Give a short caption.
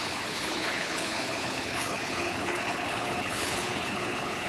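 Historic steam winding engine and its rope drum running, a steady mechanical noise with faint whining tones over it.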